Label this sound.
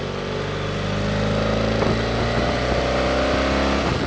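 motorcycle engine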